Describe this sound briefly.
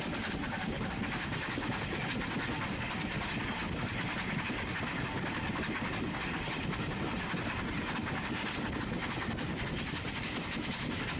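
Steam-hauled heritage train running along the line: a steady rumble and rail noise that keeps an even level throughout.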